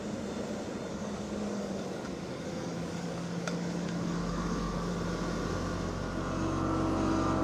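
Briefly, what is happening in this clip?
Diesel engines of heavy asphalt-paving machinery running, a steady drone with several held tones.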